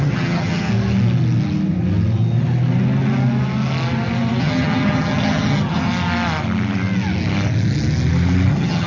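Engines of several demolition derby cars running and revving, their pitch rising and falling over and over as the cars manoeuvre.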